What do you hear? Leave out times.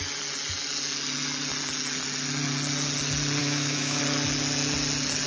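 Pressure washer at work with an engine hum underneath.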